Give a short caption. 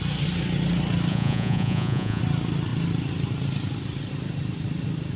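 A few sharp clicks.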